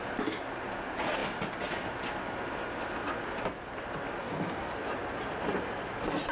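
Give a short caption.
Scattered metallic clinks and knocks as the lower gear case of an OMC Cobra sterndrive is worked down and separated from the upper gear case by hand.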